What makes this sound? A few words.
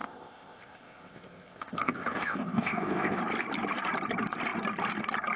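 scuba bubbles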